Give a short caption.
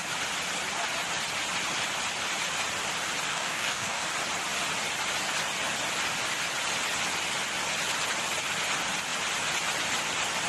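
Heavy rain pouring onto a flooded street: a steady hiss that slowly grows louder.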